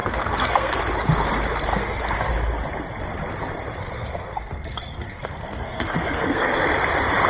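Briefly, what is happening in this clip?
Small sea waves lapping and washing over shoreline rocks, swelling several times, with a low rumble under them through the first two-thirds.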